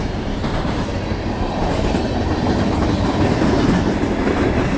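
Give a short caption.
Freight train cars (covered hoppers, boxcars and centerbeam lumber flatcars) rolling past close by: a steady rumble with repeated clacks from the wheels on the rails.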